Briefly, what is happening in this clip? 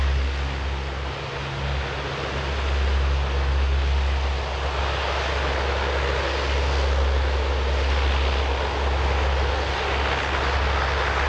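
Lockheed C-130 Hercules' four Allison T56 turboprop engines running at taxi power as the aircraft rolls slowly along the runway.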